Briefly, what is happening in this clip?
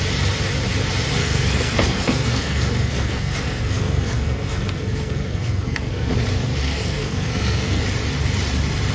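Udon noodles with tuna, onion and green onion sizzling steadily in an oiled frying pan while being tossed with tongs, with a few sharp clicks of the tongs against the pan.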